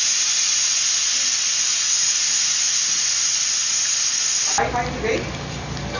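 Mixed-dal pakoras deep-frying in a kadai of hot oil, a loud steady sizzle that cuts off suddenly about four and a half seconds in, leaving a quieter frying sound.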